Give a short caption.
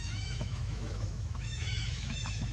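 High-pitched animal squeaks or chirps in several short runs, over a steady low hum.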